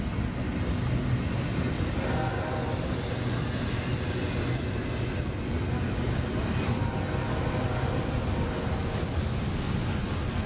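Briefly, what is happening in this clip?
Double-stack intermodal freight train rolling steadily past at close range: the continuous rumble and clatter of its well cars' wheels on the rails.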